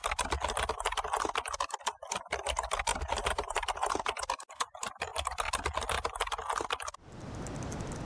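Rapid, irregular typing on a computer keyboard, many key clicks in quick succession, stopping abruptly about six and a half seconds in.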